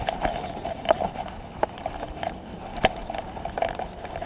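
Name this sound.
fishing reel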